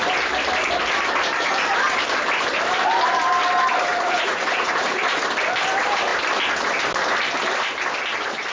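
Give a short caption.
Audience applauding steadily and continuously, with a few cheering calls over the clapping.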